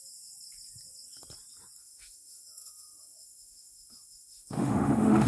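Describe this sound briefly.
Crickets chirping steadily in a high, pulsing chorus.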